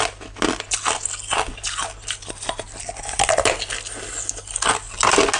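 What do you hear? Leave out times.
A person biting and chewing hard ice close to the microphone: irregular crisp crunches and cracks, some much louder than the rest, over a faint steady low hum.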